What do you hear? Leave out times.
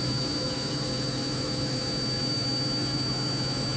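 4-axis CNC milling machine cutting a pattern into a steel roller with a small end mill under flood coolant: a steady high spindle whine over a low motor hum.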